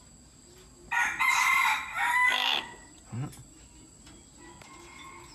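Common hill myna giving one loud, harsh call about half a second in, lasting under two seconds.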